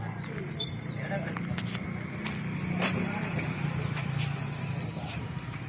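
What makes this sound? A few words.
voices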